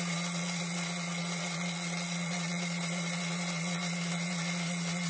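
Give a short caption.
Mini metal lathe running with a steady motor whine while turning an aluminium rod.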